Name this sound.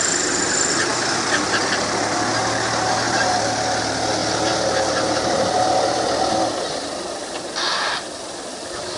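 vehicle engine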